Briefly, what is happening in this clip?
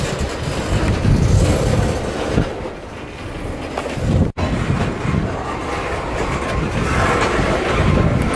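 A freight train of covered hopper cars rolling past at close range: steel wheels rumbling and clattering on the rails, with frequent metallic clanks.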